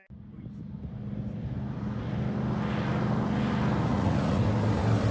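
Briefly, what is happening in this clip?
A single-engine radial piston warplane making a low flyby.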